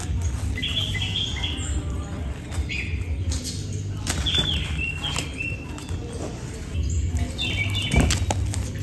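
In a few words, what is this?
chirping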